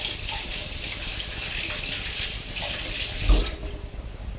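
Kitchen tap running and water splashing into the sink as hands are rinsed under it. The water stops a little under three and a half seconds in, with a knock just before.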